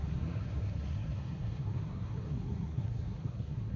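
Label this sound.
background noise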